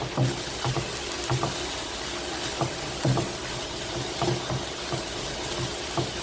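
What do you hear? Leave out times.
Chicken and vegetables sizzling steadily in a frying pan over a high flame.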